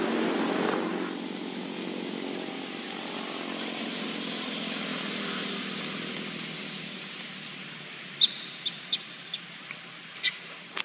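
Outdoor background noise: a steady hiss with a low rumble that fades out after about a second. Near the end comes a quick run of sharp clicks or chirps, about six of them in three seconds.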